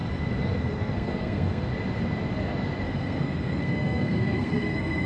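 SBB electric regional train pulling out of the station: a low rumble with a steady high-pitched whine, growing louder and gaining further whining tones near the end as it picks up speed.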